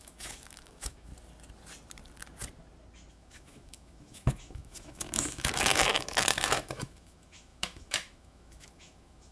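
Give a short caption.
Hands squishing and stretching slime, making scattered sticky clicks and pops.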